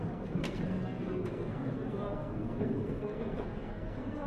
dahlwitz-hoppegarten: galopprennbahn, wetthalle - the city, the country & me: racecourse, betting hall
before and between the fifth race (bbag auktionsrennen), betting people
the city, the country & me: may 5, 2013